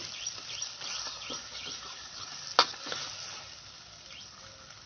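Tomato-onion masala frying faintly in a brass kadhai while a steel ladle stirs and scrapes it, with small clicks and one sharp clink of ladle on pan about three seconds in.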